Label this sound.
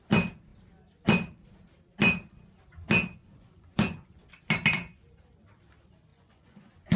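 hammer on anvil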